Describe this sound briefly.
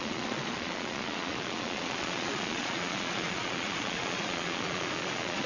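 Steady, even background noise of a model railway exhibition hall with model trains running on the layouts.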